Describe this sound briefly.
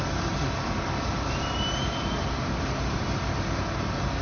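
Steady construction-site din of heavy machinery engines running.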